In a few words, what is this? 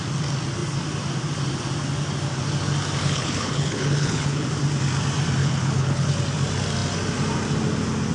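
background hum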